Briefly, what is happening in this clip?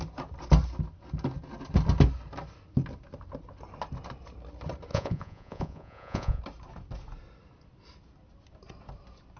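Plastic back cover of an LCD monitor being pried off: irregular clicks and knocks as its retaining clips snap loose and the plastic shell is handled.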